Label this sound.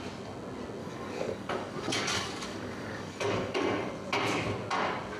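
hammering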